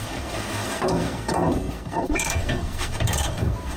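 Steel tools and a tie-rod end puller clinking and clanking against a seized rear shock absorber mount, with several sharp metallic knocks and one brief ring, as the puller is fitted to press out the stuck bolt.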